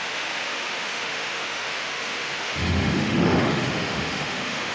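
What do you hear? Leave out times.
Steady rain falling throughout.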